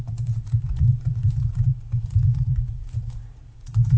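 Typing on a computer keyboard: a fast, irregular run of keystrokes, over a low steady hum.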